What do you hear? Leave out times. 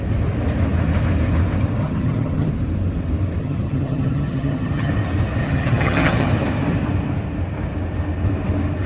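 Mack Rides spinning coaster car running along its steel track on a test run: a continuous rolling rumble of wheels on the rails that swells and fades as the car passes, with brief rattles and clatter.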